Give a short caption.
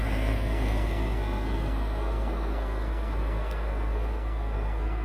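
Belarus 820 tractor's four-cylinder diesel engine running steadily under load while pulling a mounted plough through the soil.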